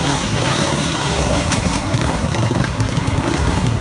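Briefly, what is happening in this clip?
Dirt bike engine revving hard under load on a steep loose climb, the revs rising and falling with the throttle.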